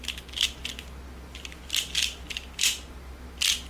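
3x3 speed cube being turned through an algorithm: a run of sharp plastic clicks and clacks as the layers turn, about eight in all. A few come in the first second, then after a pause of about a second a quicker cluster, with the loudest clack a little past the two-thirds mark.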